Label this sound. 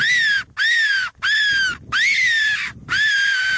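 fox whistle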